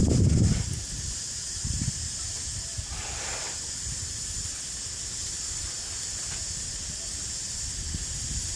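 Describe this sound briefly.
A shovel digging and scraping wet mud around a cow stuck in a bog, heard as a few dull thumps and scrapes.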